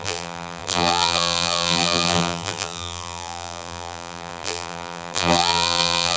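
1976 Mercury inline-six two-stroke outboard being cranked on its electric starter in two tries: a solenoid click, about a second and a half of cranking, a falling whir as it spins down, then another click and cranking again near the end. It is a hard start, which the owner puts down to water getting onto the plugs through a failed water jacket.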